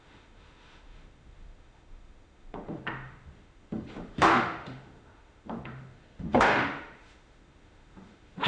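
Wooden router jig board being shoved and knocked into position against bench dogs on a perforated bench top: a series of about six short scraping thunks, the loudest about four seconds in and near the end.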